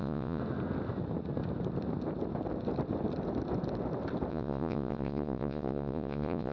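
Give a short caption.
Wind buffeting the microphone of a bumper-mounted camera on a car at track speed, over steady road and tyre noise.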